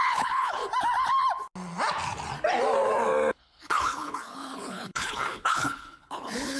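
A chihuahua making high-pitched yips and growls: a quick run of about six short calls at the start, then more scattered yaps and grumbles.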